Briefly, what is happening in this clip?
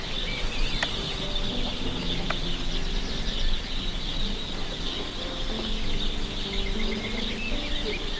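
Outdoor village ambience: a steady chatter of small birds chirping, over a murmur of distant voices.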